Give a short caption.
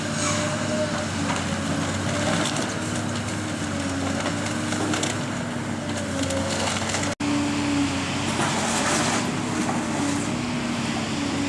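Link-Belt 210X hydraulic excavator's diesel engine running under load, its note wavering as the hydraulics work, while the machine tears into a wood-framed building.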